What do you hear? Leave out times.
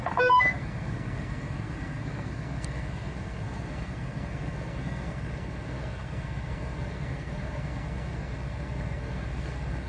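Lexus GX SUV's V8 engine running at low revs, a steady low rumble, as it crawls on a steep rocky trail climb.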